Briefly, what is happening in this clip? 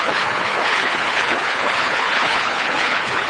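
Steady rushing wind and road noise from a bicycle ride along a road, with wind buffeting the microphone.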